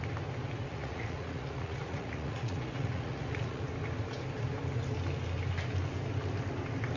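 Tofu cubes frying in oil in a nonstick pan: a steady sizzle with scattered small pops and crackles of spitting oil, over a steady low hum.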